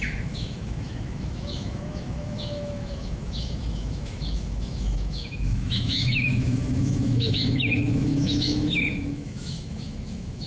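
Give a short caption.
Small birds chirping over and over at dawn, over a steady high hiss.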